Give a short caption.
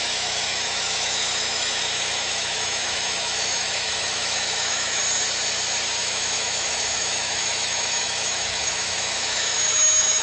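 A Sears Craftsman 3/8-inch variable-speed electric drill runs steadily, its motor making a high whine.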